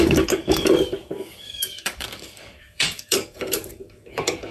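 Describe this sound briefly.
Hand tools clinking, clicking and knocking on the steel parts of a John Deere 520 pedal tractor being taken apart, with pliers and a screwdriver working at a wheel hub and hub cap. The clicks are scattered.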